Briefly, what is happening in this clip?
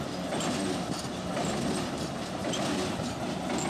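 Water-well drilling rig running and drilling.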